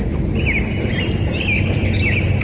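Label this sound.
bird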